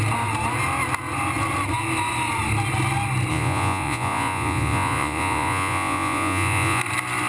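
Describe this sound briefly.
Rally car engine driven hard on a dirt stage, heard from inside the cockpit, its pitch repeatedly rising and falling as the driver accelerates, lifts and changes gear, over steady tyre and road noise.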